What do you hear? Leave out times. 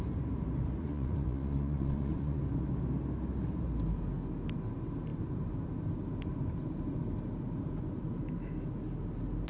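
Steady road and engine noise heard inside a moving car's cabin: a low, even rumble from tyres and engine at a steady speed, with a few faint clicks.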